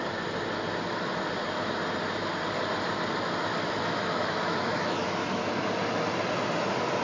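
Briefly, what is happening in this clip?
British Rail Class 60 diesel locomotive's engine running with a steady drone that slowly grows louder as the locomotive draws near.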